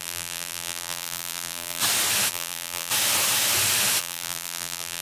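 Slices of hanwoo beef sizzling on a hot tabletop grill plate: a steady, even hiss much like the sound of rain.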